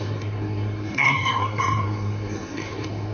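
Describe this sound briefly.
Cats and a puppy eating dry kibble from a steel bowl.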